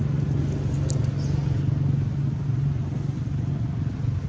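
A steady low motor hum, like a vehicle engine running, with a single short click about a second in.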